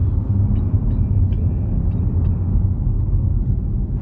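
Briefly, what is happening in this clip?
Interior noise of a car being driven.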